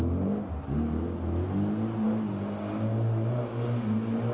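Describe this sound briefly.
Classic Lada Zhiguli drift car's engine revving hard while the car slides on wet asphalt.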